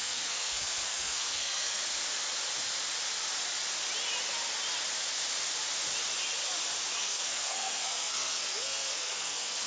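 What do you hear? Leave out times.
Tall indoor waterfall pouring down a plant-covered artificial mountain: a steady, even rushing noise. Faint voices of people talk over it now and then.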